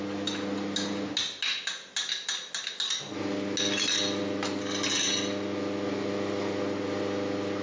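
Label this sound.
sieve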